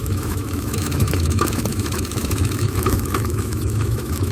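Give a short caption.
Steady low rumble from riding a bicycle: tyres rolling on wet asphalt, with wind on the microphone.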